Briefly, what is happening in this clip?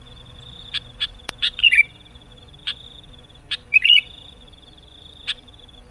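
Sooty-headed bulbul (kutilang) calling over and over in a vigorous challenging run meant to provoke a rival.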